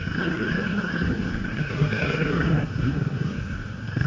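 Off-road motorcycle engines running at low revs, the note dipping a little a few seconds in and picking up again near the end.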